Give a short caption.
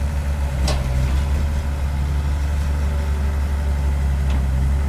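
Tracked excavator's diesel engine running steadily, its note shifting a couple of times as the arm and bucket work.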